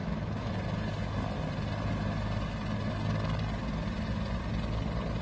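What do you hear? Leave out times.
A helicopter running on the ground with its rotors turning.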